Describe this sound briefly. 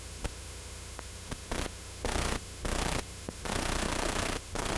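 Steady mains hum and hiss of an old videotape recording, broken by abrupt bursts of crackling static.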